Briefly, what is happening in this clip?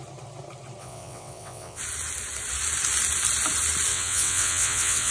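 Sliced onions sizzling in hot coconut oil in a non-stick pan, stirred with a wooden spatula that clicks and taps against the pan.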